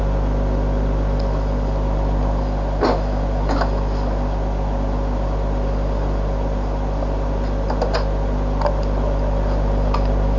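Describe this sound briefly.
Steady hum and hiss, with scattered short clicks and knocks of plastic over-ear headphones being handled on a desk.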